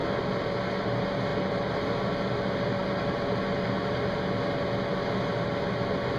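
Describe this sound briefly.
Steady background hum carrying a faint held tone.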